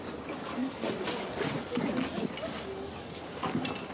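Shallow stream water splashing and sloshing as a person in waders works in it and hauls a plastic bucket out of the water, with short scattered splashes and faint voices underneath.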